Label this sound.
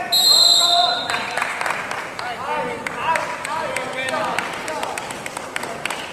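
whistle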